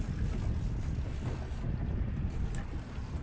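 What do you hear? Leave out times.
Wind buffeting the microphone aboard a small boat at sea, a steady low rumble.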